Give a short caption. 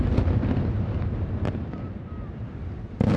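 Daytime fireworks display: aerial shells bursting in a steady run of loud bangs at irregular intervals, some in quick succession. Each bang trails off in a long rumble.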